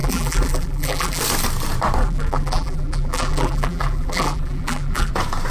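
Plastic wrapping of a trading card box crinkling as hands handle and open it, a string of irregular rustles.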